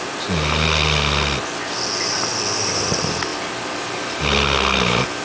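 Sleeping dog snoring: two low snores about four seconds apart, each lasting about a second, with a soft hissing breath between them.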